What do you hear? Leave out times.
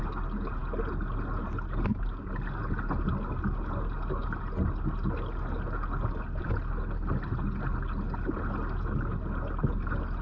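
Steady rushing and trickling of aquarium water circulation, with a constant low electrical hum underneath.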